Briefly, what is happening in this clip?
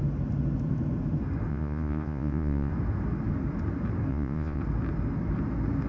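Jet airliner cabin noise while taxiing: a steady rumble of the idling engines and the wheels rolling on the taxiway.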